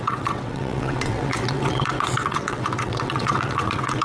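Metal teaspoon stirring sugar and salt into water in a glass tumbler, clinking rapidly and irregularly against the glass, several clicks a second and busier after about two seconds.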